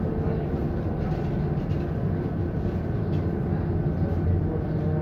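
Cabin noise of a Trolza Megapolis trolleybus under way: a steady low rumble of tyres and running gear with a faint electric whine, and light rattles of the body and fittings.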